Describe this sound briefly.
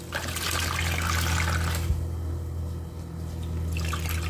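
A soaked sponge squeezed by hand over a basin of soapy water, several times, each squeeze sending water splashing and dripping back into the suds.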